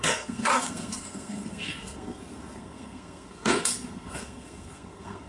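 Plastic water bottle knocking against a shelf as a cat paws it: two sharp knocks about half a second and half a second in, then a louder knock about three and a half seconds in as the bottle is set back down, with faint room tone between.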